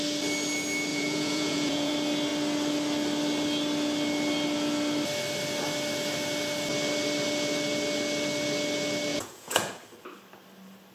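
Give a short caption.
Felder sliding-table panel saw running with a steady hum and whine while an oak-veneer board is fed through the blade.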